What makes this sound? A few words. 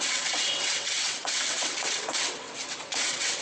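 cookware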